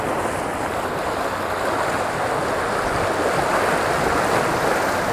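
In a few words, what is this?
boat wake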